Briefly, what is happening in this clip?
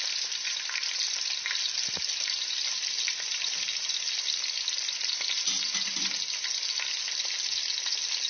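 Chopped onions and fenugreek seeds frying in hot oil in a pot: a steady sizzle, with a few light knocks along the way.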